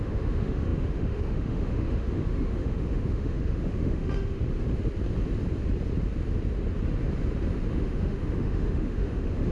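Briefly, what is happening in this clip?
Car driving at road speed: a steady, loud low rumble of wind buffeting the camera microphone and tyre noise.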